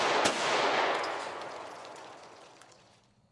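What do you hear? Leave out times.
Kahr PM9 9mm pistol firing.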